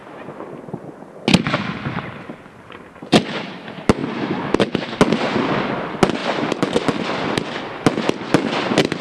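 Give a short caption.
Fireworks display.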